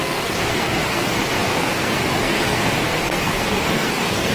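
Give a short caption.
Steady rain falling on the garden, an even hiss, with a few single sharp drips or taps now and then.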